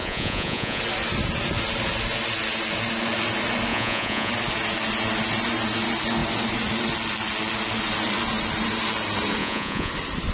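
Multirotor agricultural spraying drone's rotors running close by: a steady, loud whirring hum over a hiss of air.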